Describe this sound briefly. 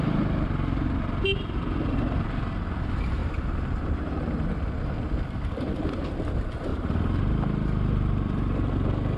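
Bajaj Pulsar motorcycle engine running steadily while riding over a broken, gravelly road.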